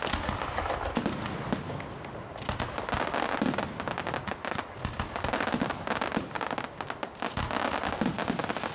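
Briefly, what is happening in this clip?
Fireworks display.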